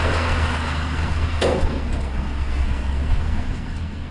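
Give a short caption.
Engine of a gravel-loaded tipper truck running with a steady low drone as the truck drives off.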